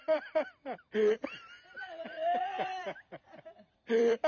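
Women laughing hard in rapid, high-pitched bursts of laughter with squeals. The laughter dies down briefly a little past the middle and breaks out again near the end.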